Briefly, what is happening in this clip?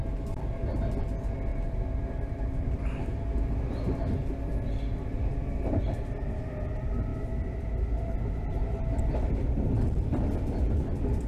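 A ScotRail Class 380 Desiro electric multiple unit running: a steady low rumble with thin whining tones from its traction motors that drift slightly in pitch, and a few brief knocks.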